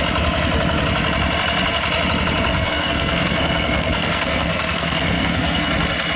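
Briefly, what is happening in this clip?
Kubota tractor's diesel engine running steadily under load while plowing.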